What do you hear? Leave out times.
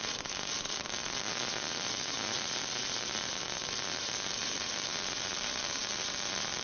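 Steady hiss of a welding arc.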